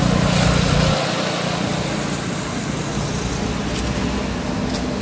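A motor vehicle's engine running, louder for about the first second and then easing into a steady low rumble.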